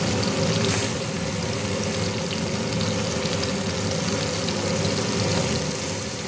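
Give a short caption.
Salt-and-turmeric-coated gule fish pieces frying in hot mustard oil: a steady sizzle.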